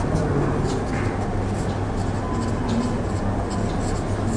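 Marker pen writing on a whiteboard: a run of faint, short scratching strokes, over a low steady hum.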